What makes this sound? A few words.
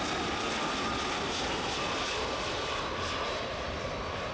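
jet airliner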